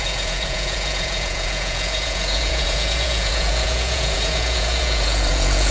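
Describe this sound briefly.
Diesel engine of a 2007 Case IH Magnum 305 tractor idling steadily, with slow swells in loudness.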